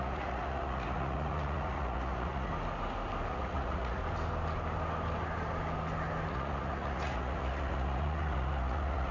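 Sri Lankan diesel multiple-unit passenger train's engine running with a steady low drone as the train moves slowly alongside the platform. There are a few faint clicks, and it gets slightly louder near the end.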